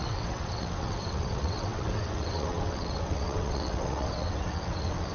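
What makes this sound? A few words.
cricket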